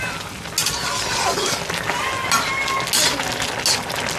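Metal spatula stirring eggplant pieces in an iron karahi over a steady sizzle. The spatula scrapes and clinks sharply against the pan about five times.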